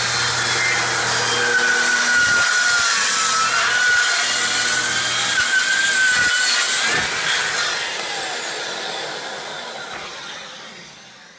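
Festool TS 75 plunge-cut track saw ripping through stock about 2.5 inches thick. Its motor runs loud and steady under load with a wavering whine, then winds down over the last few seconds.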